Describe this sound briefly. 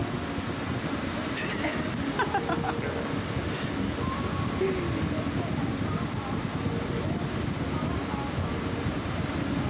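A steady low mechanical rumble with a few steady tones through it, and voices talking in the background.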